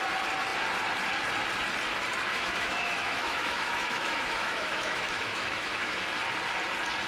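Audience applauding, a steady wash of clapping that eases off slightly.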